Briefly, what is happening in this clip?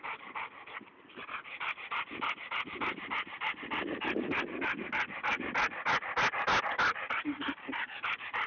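Pitbull–Dalmatian mix dog panting in a fast, even rhythm, winded after about ten minutes of chasing a ball.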